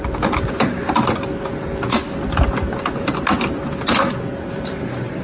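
Irregular light clicks and taps of a small stamped metal wrench against the screw and the plastic side cover of a large-format printer as the cover's screw is undone and the cover is handled, a few sharp clicks a second or more apart.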